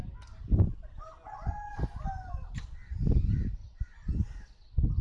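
A rooster crowing once, one wavering call of about a second and a half starting near the middle, over low rumbles and thuds.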